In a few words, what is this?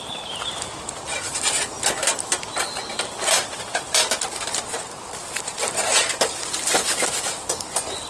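campfire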